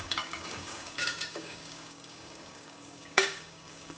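Shrimp and onion sauce sizzling faintly in a cast-iron casserole just taken off the heat, with a metal spoon stirring and scraping in the pot and a few small clicks. One sharp metal clank of the spoon about three and a half seconds in.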